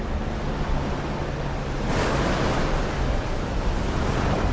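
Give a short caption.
Ocean surf.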